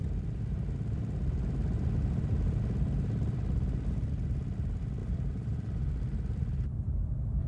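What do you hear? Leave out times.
A steady low mechanical rumble, like an engine running, with no distinct strokes or pitch changes.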